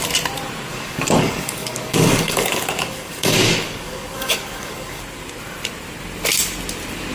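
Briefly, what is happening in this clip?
Irregular clicks, taps and knocks of metal tools and plastic angle-grinder housing parts being handled and set down on a workbench during disassembly.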